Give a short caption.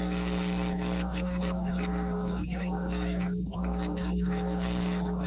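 Steady electrical mains hum with a faint hiss, and nothing else.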